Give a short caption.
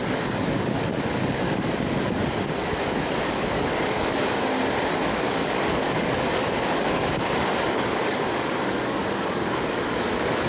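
Ocean surf breaking and washing over a stony shore, a continuous rushing wash that slowly swells and eases, with wind buffeting the microphone.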